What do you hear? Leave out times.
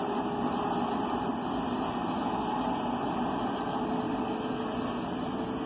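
A steady low rumble that slowly fades, with crickets chirring steadily over it.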